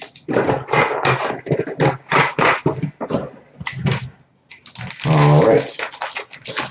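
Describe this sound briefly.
Cardboard box of hockey card packs being opened by hand, its packs lifted out and handled: an irregular run of short rustles, crinkles and clicks of card stock and pack wrappers.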